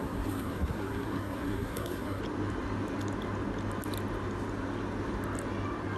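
A person chewing soft udon noodles with the mouth closed: small wet mouth clicks scattered over a steady low hum, with one louder knock about half a second in.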